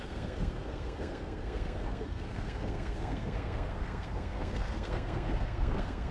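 Wind blowing on the microphone over the sea washing against a rocky shore: a steady rushing noise.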